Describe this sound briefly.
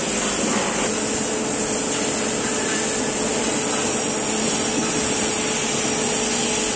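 Steady running noise of industrial machinery.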